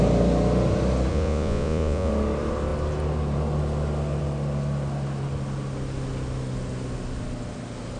Carretera General Arico Viejo, Arico Viejo, Santa Cruz de Tenerife, Hiszpania - The center of Arico Viejo
An ambient from a town located on Tenerife Island recorded from a bench. Cars passing by. Birds tweeting. Recording starts from opening a can of beer and finishes when the beer is over.
Santa Cruz de Tenerife, Spain, February 2019